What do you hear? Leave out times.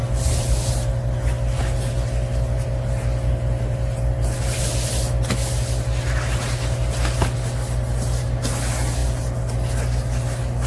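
Kitchen paper rustling and crinkling as hands fold and press it around a raw fish fillet.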